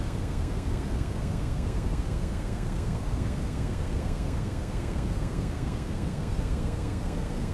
Soundscapes > Indoors
Ambience Indoor QuietRoomTone
Record - zoom-h1n
ambient, atmosphere, background, field-recording, indoor, low-noise, quiet, room-tone, silence, soundscape, subtle